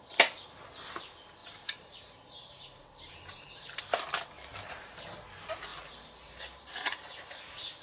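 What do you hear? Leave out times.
Paper leaflets and cardboard packaging being handled by hand while a boxed grill thermometer is unpacked: irregular rustling, flapping and light clicks and taps.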